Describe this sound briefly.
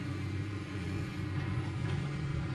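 Caterpillar hydraulic excavator's diesel engine running steadily under load as it demolishes a house, its note shifting as the machine works. Several crashes of the building breaking apart.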